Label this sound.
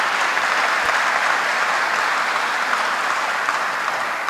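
applause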